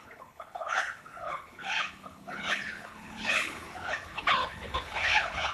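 Mixed backyard poultry, mostly helmeted guinea fowl with chickens, calling with short harsh clucks, repeated about once a second.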